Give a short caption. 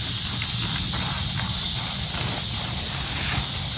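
Haflinger horse walking on a sand arena, its hoofbeats soft and muffled, over a steady high hiss.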